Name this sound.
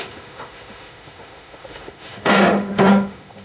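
breathing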